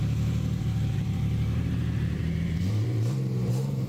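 A vehicle engine running close by, a steady low hum that shifts in pitch a little about three seconds in.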